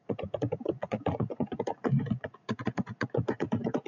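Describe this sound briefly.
Typing on a computer keyboard: a fast, uneven run of key clicks.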